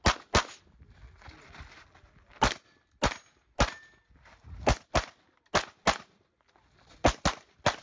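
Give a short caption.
Open-division race pistol firing a USPSA stage: about twenty sharp shots, mostly fired in quick pairs, with brief pauses between strings as the shooter moves between positions.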